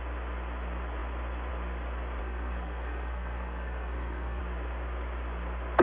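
Steady radio static hiss over a low hum: an open radio channel between spoken transmissions.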